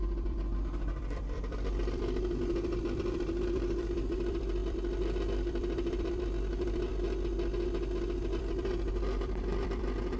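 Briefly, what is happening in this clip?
Hermetic refrigeration compressor of a Technoblock unit running with a loud, steady hum and vibration. Its internal suspension is broken, yet it keeps running.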